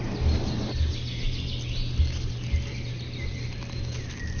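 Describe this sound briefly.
Outdoor ambience of birds chirping, with rustling and crackling of grass and leaves as a jaguar moves through the vegetation.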